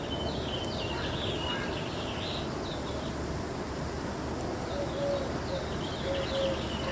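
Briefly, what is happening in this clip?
Birds chirping in short, scattered calls over a steady outdoor background hiss.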